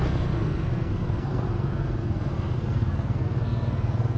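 Street traffic: motor scooters running and passing close by, over a steady low rumble.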